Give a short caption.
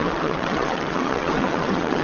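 Steady rush of a small brook's flowing water.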